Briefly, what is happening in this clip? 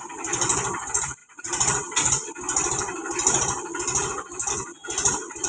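Mahindra tractor's diesel engine chugging under load as it pulls a trolley through deep mud.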